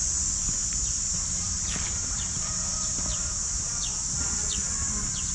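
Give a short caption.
Outdoor ambience.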